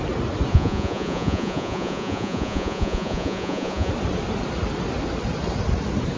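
Ocean surf washing up onto the beach, a steady rushing noise, with wind buffeting the microphone as a low, uneven rumble.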